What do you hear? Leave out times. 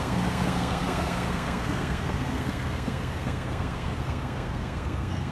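Metra bi-level gallery passenger cars rolling past on the track, a steady rumble of steel wheels on rail with a low hum underneath.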